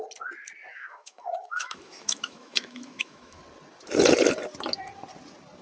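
Close-up mouth sounds of eating by hand: chewing with wet clicks and smacks. About four seconds in, a loud slurp of the soaked rice water drunk straight from a steel bowl.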